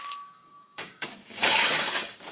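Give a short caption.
Steel shovel scooping white rock out of a pickup bed.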